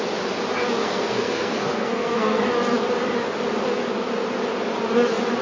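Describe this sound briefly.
Honeybee swarm on the ground buzzing steadily as the bees begin to stir after being smoked toward a nucleus hive.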